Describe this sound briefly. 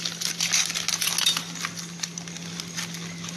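Plastic sheeting crinkling and rustling, with sharp clicks and clatter, as metal tongs dig among live blue crabs in a plastic-lined box.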